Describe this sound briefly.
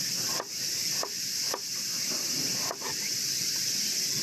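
Kitchen knife slicing garlic cloves on a wooden cutting board: scattered sharp taps.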